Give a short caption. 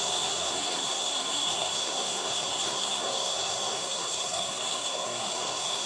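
Electric sewing machine running continuously as it stitches machine embroidery, its motor hum rising and falling slightly in pitch as the speed changes.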